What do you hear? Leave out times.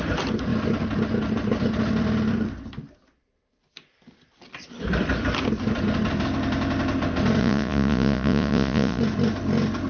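1999 Arctic Cat ZR500 EFI snowmobile's two-stroke twin firing on fuel poured down its throttle bodies, with its injectors not working. It fires in several short bursts that die out.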